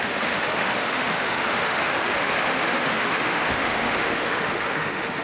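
Concert-hall audience applauding, the clapping swelling a little and then thinning out near the end.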